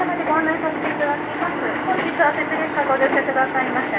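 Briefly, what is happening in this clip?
Cabin sound of the Setsugekka diesel railcar under way: a steady engine hum and running noise, with passengers chattering indistinctly throughout.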